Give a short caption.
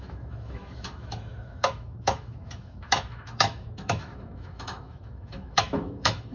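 Irregular sharp clicks and knocks from parts and tools being handled while a barbecue pit is assembled.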